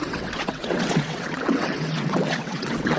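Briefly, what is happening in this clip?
Paddle strokes splashing and water lapping around an inflatable packraft on a choppy lake, with wind on the microphone.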